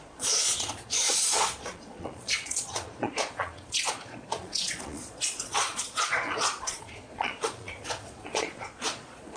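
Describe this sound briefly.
Close-miked eating.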